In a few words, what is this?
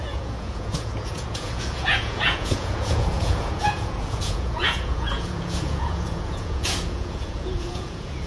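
dog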